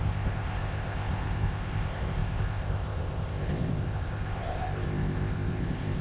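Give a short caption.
Diesel engine of a MAN Lion's City GL articulated city bus running, heard from outside the bus.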